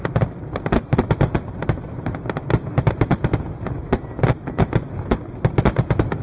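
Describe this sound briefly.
Fireworks display.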